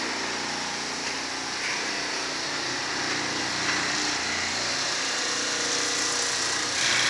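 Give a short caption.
Multi-head stone edge polishing machine running.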